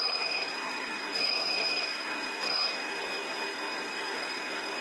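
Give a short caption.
Hair-removal machine beeping as its handpiece fires.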